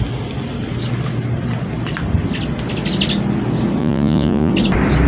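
Small birds chirping, with short high calls scattered throughout over steady outdoor background noise and a low hum; the background noise grows louder near the end.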